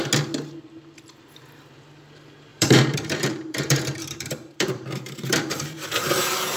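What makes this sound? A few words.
frost scraping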